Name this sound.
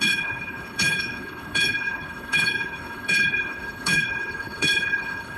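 crossing bell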